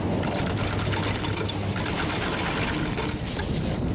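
High-speed detachable chairlift running, heard from the chair as it passes a tower: the haul rope rolling over the tower's sheave wheels gives a loud, steady mechanical rumble and hum with fast clicking.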